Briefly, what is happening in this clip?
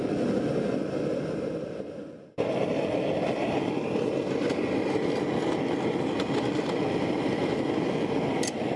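Gas forge burners running with a steady roar.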